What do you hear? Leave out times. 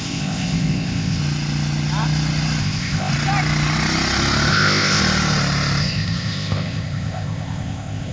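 Small ATV (quad bike) engine running as it is ridden around a grass track.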